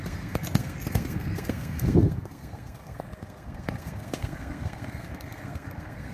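Hoofbeats of a bay horse and a pinto foal cantering on soft sand: a quick, uneven run of dull thuds, with one loud thump about two seconds in, after which the hoofbeats are quieter and sparser.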